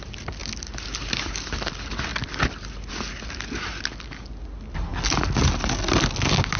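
Crinkling and rustling of plastic film and prepreg backing sheets being handled: light scattered rustles at first, then a loud run of crinkling in the last three seconds.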